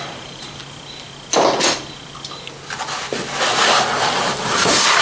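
Handling noise from unpacking: a sharp rustle or knock about one and a half seconds in, then a run of rubbing and rustling as parts are moved in the foam packing, ending in a louder scrape.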